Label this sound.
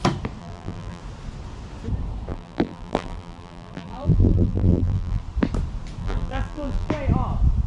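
cricket bat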